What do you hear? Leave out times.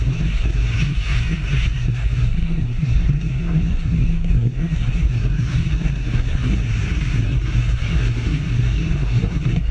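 Wind rushing over the microphone, with the train of Shambhala, a Bolliger & Mabillard hyper coaster, running at speed along its steel track.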